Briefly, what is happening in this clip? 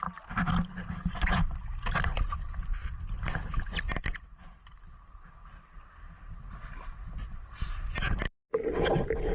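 River water splashing and sloshing around a camera held at the surface and dipped under, with scattered knocks and muffled underwater rumbling.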